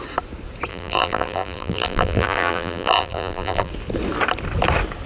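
Irregular sharp clicks and knocks, about a dozen, scattered over faint background noise.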